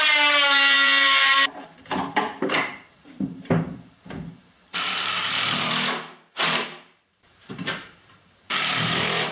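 Electric drill running: a steady motor whine that rises slightly in pitch for the first couple of seconds. This is followed by a string of short stop-start bursts on the trigger, then two longer, harsher runs about five and nine seconds in.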